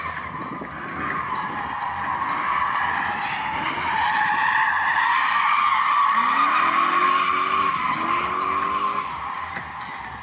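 BMW E36 drifting: its tyres squeal continuously, building to their loudest in the middle, as the engine revs climb twice in the second half.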